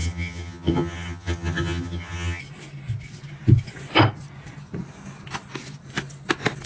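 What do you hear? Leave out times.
Intermittent light clicks and knocks of things being handled, over a low steady hum.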